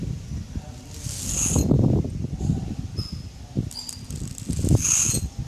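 Broken bangle pieces clicking and scraping against each other and the tiled floor as they are handled and picked up, with irregular dull knocks and two brief high clinks in the middle.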